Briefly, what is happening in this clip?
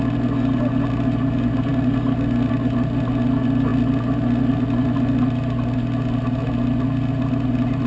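Steady low hum of aquarium pumps, heard underwater from inside the saltwater tank.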